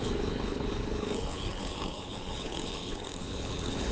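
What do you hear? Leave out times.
Honda Ruckus scooter's 49cc four-stroke single running steadily at cruising speed, with tyre noise from a gravel road.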